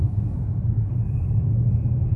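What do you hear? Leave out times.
Car driving on town streets, its road and engine rumble heard from inside the cabin.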